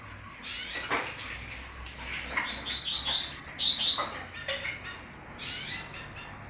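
Caged seedeaters (papa-capim / coleiro) chirping and calling. Scattered chirps give way, about two and a half seconds in, to a quick run of short falling notes with a few higher notes among them. This run is the loudest part, and a few more chirps follow near the end.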